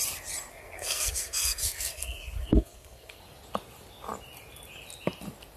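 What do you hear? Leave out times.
Wooden sticks scraping and rasping as they are worked loose from a grilled salmon fillet's stick frame.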